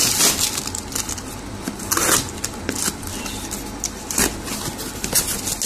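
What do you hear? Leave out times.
Packaging being unwrapped by hand: a torn-open cardboard box, a plastic courier bag and bubble wrap crinkling, rustling and tearing, with bubble wrap being cut open with scissors. Irregular crackles throughout.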